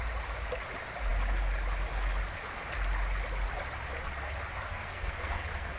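Steady rushing noise of running water, with a low uneven rumble of wind on the microphone.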